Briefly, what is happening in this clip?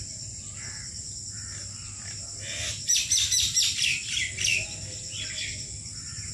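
Small birds chirping in quick runs of calls.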